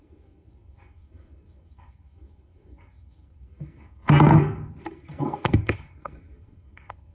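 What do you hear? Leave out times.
Handling noises close to the microphone.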